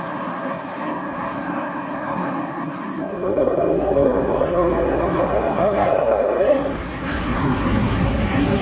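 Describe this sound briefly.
Freight train rolling past with steady wheel noise and rail clicks.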